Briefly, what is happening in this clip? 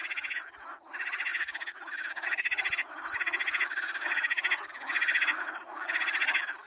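A dense chorus of calling water frogs at night, many frogs croaking over one another.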